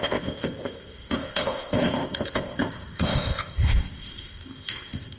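Metal parts and hand tools clinking and knocking on a workbench, a string of irregular short clicks, some with a brief metallic ring.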